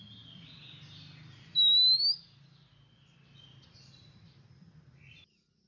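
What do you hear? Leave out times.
Female oriental magpie-robin calling.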